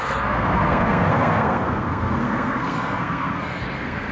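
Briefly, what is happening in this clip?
Cars passing on a nearby road.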